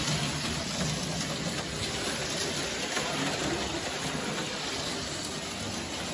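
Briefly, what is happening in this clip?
Matchbox PowerTrack slot cars running on a plastic track.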